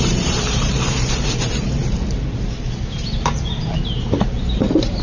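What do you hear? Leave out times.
A plastic-gloved hand squishes and kneads sliced raw beef in a wet marinade in a glass bowl, with the glove crinkling.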